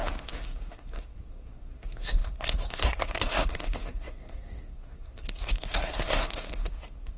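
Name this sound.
card pack wrapper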